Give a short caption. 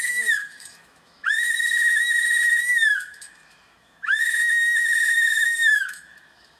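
Hand-held whistles blown in a series of blasts.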